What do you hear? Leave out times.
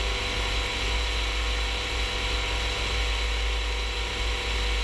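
Rans S-14 light aircraft's engine and propeller running steadily in cruise flight: an even drone with several held tones that do not change, over heavy wind rumble on the microphone.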